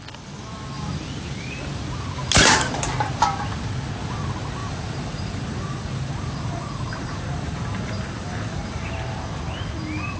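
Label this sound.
homemade gun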